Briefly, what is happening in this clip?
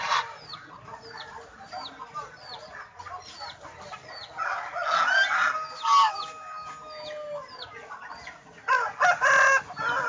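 Domestic white geese honking and calling, in loud bouts with quieter stretches between.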